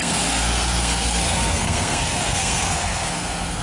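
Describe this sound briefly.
A motor vehicle passing on a wet street.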